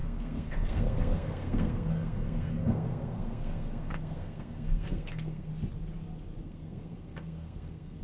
Waldenburg, Ankunft mit Seilbahn
Ankunft mit der Seilbahn in Waldenbur von der Wasserfallen her, ruhige Fahrt, maximale Anzahl in der Luftseilbahn 4 Personen